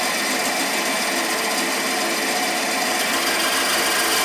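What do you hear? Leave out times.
Small bench-mounted bandsaw running steadily, its blade cutting out the gaps between the teeth of a plywood gear blank.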